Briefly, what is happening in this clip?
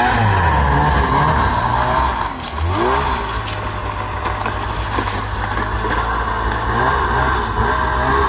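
Snowmobile engine revving as the sled drives off.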